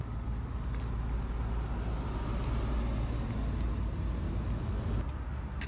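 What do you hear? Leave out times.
Portable camping gas stove burning with a steady low roar, with a few light clinks of cookware.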